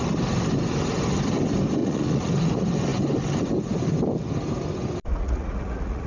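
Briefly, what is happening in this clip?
Moving-vehicle travel noise: rushing, buffeting wind and road noise on the microphone.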